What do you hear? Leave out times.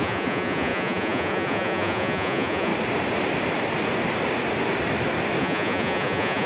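Loud, steady rushing noise of fast-flowing water.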